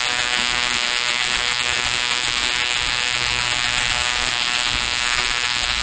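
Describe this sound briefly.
1955 Cessna 180's piston engine and propeller running steadily, a faint, even hum with no change in pitch or level.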